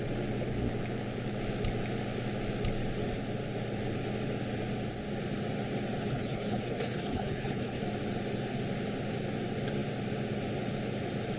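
Steady hiss with a low hum, like a ventilation fan or air conditioning running, with a few faint light ticks.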